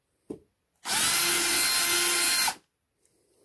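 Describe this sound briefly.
Milwaukee cordless drill drilling out the baseplate rivet of a diecast Matchbox Lesney Dodge crane truck: five short trigger bursts, each spinning up.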